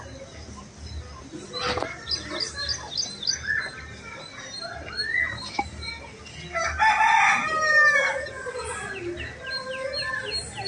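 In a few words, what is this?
rooster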